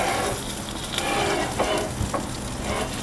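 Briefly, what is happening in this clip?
A NY strip steak sizzling in a hot Lodge cast iron skillet.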